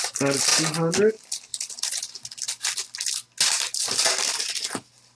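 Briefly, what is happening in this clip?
Trading-card pack wrappers crinkling and rustling in repeated bursts as packs are opened and cards handled.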